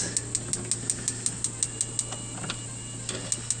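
Spark igniter of a campervan gas hob clicking rapidly, about five or six clicks a second, as the burner under a kettle is being lit; it pauses, then starts clicking again near the end. A steady low hum runs underneath.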